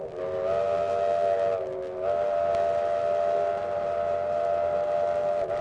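Steam locomotive chime whistle blowing, several notes sounding together in a long, steady chord that dips briefly in pitch three times: near the start, about two seconds in, and near the end.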